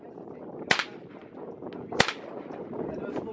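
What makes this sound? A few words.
pistol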